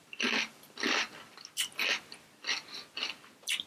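Someone chewing puffed pork crackling (pork scratchings) with the mouth closed: a run of dry crunches about every half-second, loudest in the first second or so and growing fainter.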